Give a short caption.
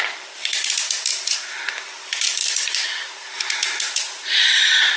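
Small knife slicing through a raw sweet potato held in the hand, crisp clicking cuts coming in quick clusters.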